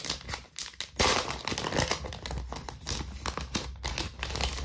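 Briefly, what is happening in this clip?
Thin clear plastic sleeve crinkling and crackling as hands handle it and slide printed insert cards out.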